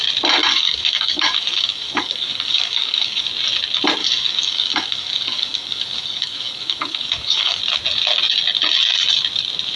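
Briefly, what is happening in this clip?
Shallots dropped one by one into a pan of hot oil, each landing with a light tap or soft crackle over a faint steady sizzle.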